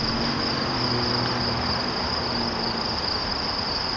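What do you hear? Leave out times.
Steady high-pitched trilling of an insect chorus, continuous and unbroken.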